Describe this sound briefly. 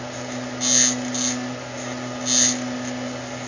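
Sparkmaker resin printer's Z-axis motor running with a steady, pretty loud vibrating hum. The owner wonders whether it is binding or just the printer itself, and suspects the molded plastic body. A few short hisses break in.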